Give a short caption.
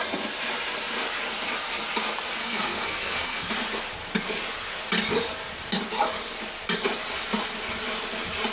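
Masala sizzling as it fries in a kadhai over a coal stove, stirred with a metal ladle.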